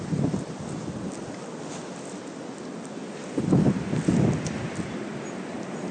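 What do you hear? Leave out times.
Steady outdoor hiss of wind on a phone microphone during snowfall.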